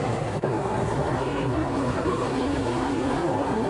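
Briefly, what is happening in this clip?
Steady loud roar of the Red Arrows' BAE Hawk T1 jets in a flying display.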